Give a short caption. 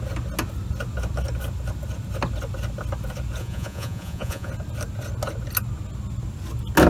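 Socket wrench on an extension working a small 10 mm bolt loose under the hood, giving faint irregular metal clicks.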